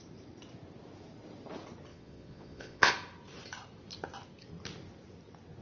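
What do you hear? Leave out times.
Spoons clicking and scraping on metal plates as people eat rice, with quiet chewing.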